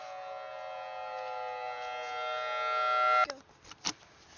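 A siren-like chord of several held tones, one of them slowly sliding lower, swelling louder and then cut off abruptly about three and a half seconds in. A single sharp click follows.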